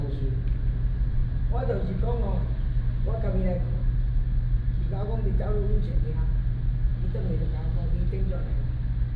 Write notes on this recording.
Tourists, Chat, Air conditioning sound, Opposite the plant noise